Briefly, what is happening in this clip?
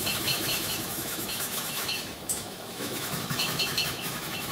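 Paper cloth rubbed rapidly back and forth over a graphics card heatsink's contact plate, wiping off old thermal paste: a dry, scratchy rubbing in two spells.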